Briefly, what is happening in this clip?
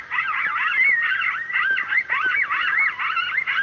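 A chorus of coyotes yipping and howling together, many wavering high calls overlapping in a continuous jumble.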